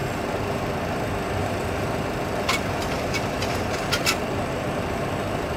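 Steady rushing flight-deck noise of a Boeing 737 Classic in flight, with a few sharp clicks: one about two and a half seconds in and a quick pair about four seconds in, as the knobs on the autopilot mode control panel are turned.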